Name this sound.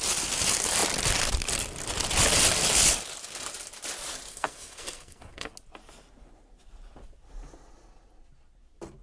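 plastic packaging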